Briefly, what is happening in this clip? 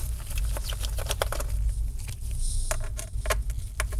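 Scattered small clicks and light metallic taps as tiny Torx screws and a driver are handled on an aluminium laptop back cover. A steady low hum runs underneath.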